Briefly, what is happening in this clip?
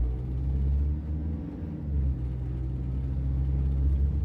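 Dennis Dart single-deck bus engine heard from inside the bus while it drives.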